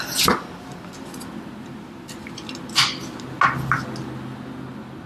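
Tarot cards being handled on a table: a second of shuffling rustle, then a single sharp knock about half a second in, and three lighter taps around the middle.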